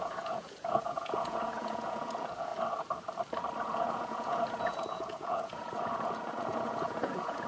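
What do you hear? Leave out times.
Underwater sound picked up by a camera while snorkeling: a steady, muffled wash of water with a steady hum-like tone that comes and goes.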